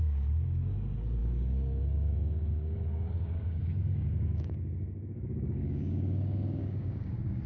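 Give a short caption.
Cars accelerating away past close by, a loud low engine note rising in pitch several times as the revs build.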